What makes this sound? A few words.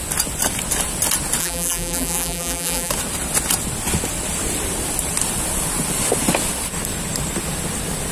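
knocking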